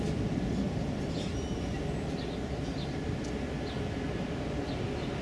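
Tugboat diesel engine running with a steady low rumble as the boat passes under way. Short high bird chirps come every second or so over it.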